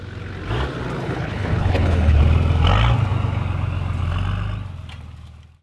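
A four-wheel-drive vehicle driving along a bush track. Its engine note rises in revs about half a second in and again past the middle. The sound swells to a peak halfway through and fades away.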